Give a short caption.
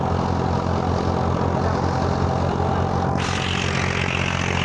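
Tractor diesel engine running steadily while driving a wheat thresher.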